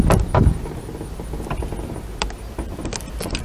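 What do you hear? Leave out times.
Scattered light clicks and knocks over a low rumble: handling noise from a handheld camera being moved and turned.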